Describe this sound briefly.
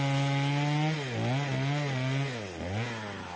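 Two-stroke chainsaw cutting through a log at full throttle in three long spells, its pitch sagging and wavering under load, dropping to idle between cuts.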